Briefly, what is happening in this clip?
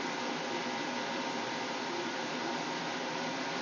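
Steady hum of a kitchen range hood fan: a constant hiss carrying several unchanging whining tones.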